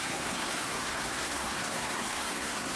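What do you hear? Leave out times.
Steady splashing of water in a swimming pool: spray falling onto the water surface and a swimmer's backstroke strokes.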